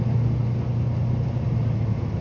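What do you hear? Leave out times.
Volvo B9TL double-decker bus on the move, heard from inside the passenger saloon: a steady low drone from its six-cylinder diesel engine and running gear.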